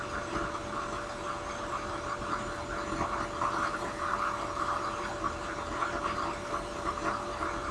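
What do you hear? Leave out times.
Drill press spinning a sanding drum, running with a steady whine. A briar pipe bowl is pressed against the drum and shaped, and the rasp of wood being sanded swells and fades as the pipe is worked and lifted away.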